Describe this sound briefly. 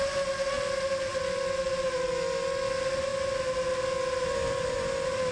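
Electric motor and propeller whine of a small FPV model aircraft, heard from its onboard camera: one steady high hum whose pitch wavers slightly as the throttle changes, over rushing air noise.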